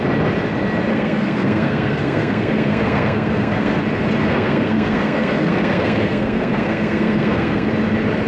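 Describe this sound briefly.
Freight cars rolling past on the rails: a steady rumble of steel wheels with a low drone and an occasional click over the rail joints.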